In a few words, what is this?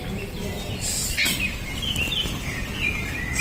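birds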